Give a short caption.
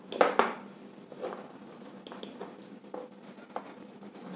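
Irregular sharp clicks and taps of a screwdriver and plastic switch and fan-regulator plates being handled and set down on a hard floor.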